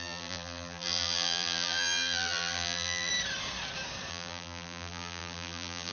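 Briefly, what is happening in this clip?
JCB tracked excavator's diesel engine and hydraulics working under load.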